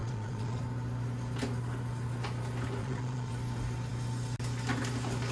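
Raw sausage links being laid one by one into a small oiled frying pan: a few faint light clicks and taps over a steady low hum.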